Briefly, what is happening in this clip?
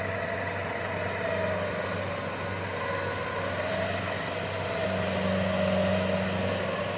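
Kubota DC-105X combine harvester's diesel engine running steadily as the machine drives through a flooded rice paddy. Over the engine hum there is a whine that slowly rises and falls in pitch.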